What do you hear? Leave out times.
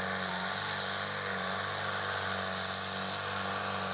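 Pulling tractor's engine running hard and steady under full load as it drags the weight sled down the track on a full pull.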